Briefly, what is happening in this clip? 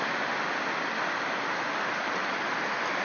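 Steady wash of small ocean waves breaking and running up a sandy beach.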